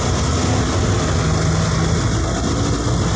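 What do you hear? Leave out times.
A bus's engine running steadily under constant road and wind noise, heard from inside the driver's cab while cruising.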